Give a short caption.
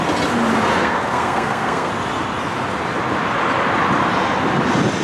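Freight train of boxcars and covered hoppers rolling past, a steady rumble of steel wheels on the rails.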